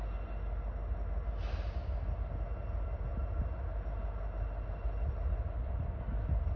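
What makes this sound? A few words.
freight train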